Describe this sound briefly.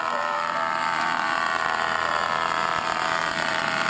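Grizzly G5851 24-inch 5 HP planer running and taking a cut on a board.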